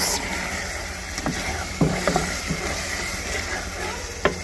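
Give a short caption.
A wooden-handled spoon stirring potato-and-pea curry (aloo matar) in an aluminium pot over a wood fire, scraping and clicking against the pot while the curry sizzles.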